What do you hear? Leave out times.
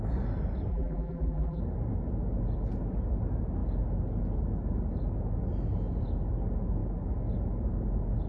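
Steady low rumble of room background noise, with a few faint short high chirps scattered through it.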